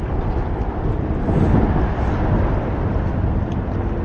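Wind rumbling on the microphone over a steady hiss of road traffic, swelling a little about halfway through.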